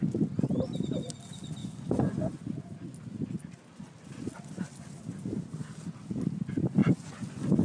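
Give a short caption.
Dogs fetching a thrown rock on grass: irregular bursts of low noise.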